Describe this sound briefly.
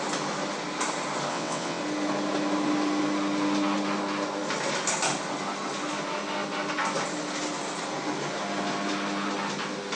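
Kitchen utensils clinking and scraping against a metal bowl during food preparation.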